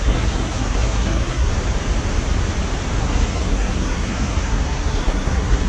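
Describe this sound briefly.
Rushing water from small river cascades: a steady, even noise with a strong low rumble.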